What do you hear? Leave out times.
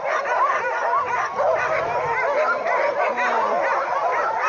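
A team of harnessed sled dogs barking and yelping together, many voices overlapping without a break.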